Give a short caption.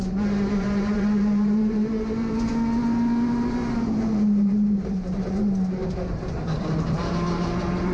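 Peugeot 208 R2 rally car's 1.6-litre four-cylinder engine heard from inside the cabin, driven hard on a stage. The engine note climbs steadily and drops sharply at each upshift, several times, and falls away under braking a couple of times before pulling up again.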